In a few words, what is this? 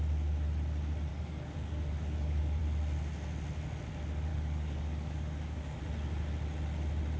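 diesel train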